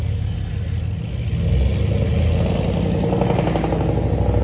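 A vehicle engine running with a fast low pulse, growing louder about one and a half seconds in.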